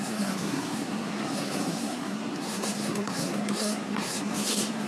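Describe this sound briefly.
Red crayon rubbing and scratching on paper in quick, irregular shading strokes, over a steady low hum.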